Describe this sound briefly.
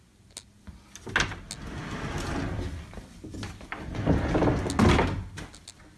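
A closet door being moved and shut.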